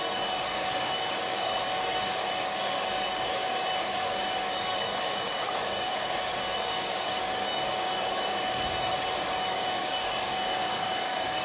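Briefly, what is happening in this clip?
Electric hand mixer running steadily, its pitch unchanging, its beaters whipping instant cappuccino, sugar and hot water into dalgona foam in a small glass jar.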